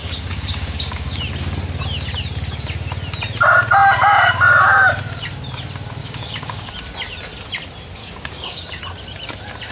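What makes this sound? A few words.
rooster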